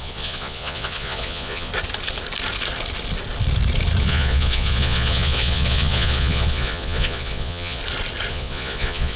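Bicycle riding along a packed dirt trail: tyres crunching over grit with a scatter of small clicks and rattles from the bike, and a low wind rumble on the microphone that grows louder from about four to seven seconds in.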